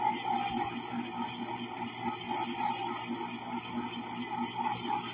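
Electric ice cream maker running, its motor churning a batch of ice cream mix with a steady, even pulse as the mix thickens.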